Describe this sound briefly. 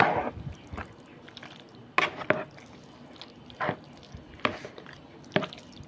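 A spoon stirring and folding mayonnaise-coated macaroni salad in a bowl.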